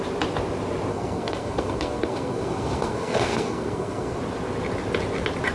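Scattered light clicks and taps of a pen and plastic parts being handled, with a short rustling scrape about halfway through, over a steady background hum.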